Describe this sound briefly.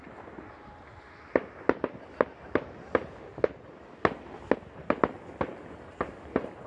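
Fireworks bursting: one sharp bang.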